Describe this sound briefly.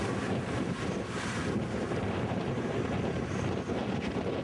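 Wind buffeting the microphone over surf breaking on the beach, with a four-wheel drive's engine running as it drives through soft sand. The noise is steady and loud throughout.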